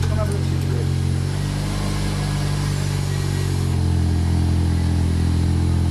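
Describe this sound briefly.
2019 VW Golf R's turbocharged 2.0-litre TSI four-cylinder, heard through its standard quad-tip exhaust, holding a steady fast idle just after a cold start, its pitch shifting slightly a few times.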